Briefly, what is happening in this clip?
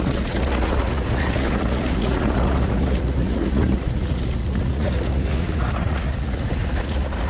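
Mountain bike riding down a rough dirt trail: wind rushes over the microphone and the tyres rumble on the ground, with frequent small knocks and rattles from the bike.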